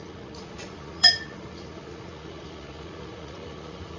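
A single sharp clink of an eating utensil striking a large glass bowl of noodle soup about a second in, ringing briefly, over a steady low hum.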